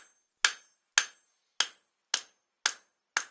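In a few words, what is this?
hammer on anvil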